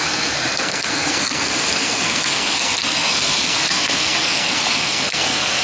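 A small forest stream running: a steady rush of water, with a few short, sharp ticks over it.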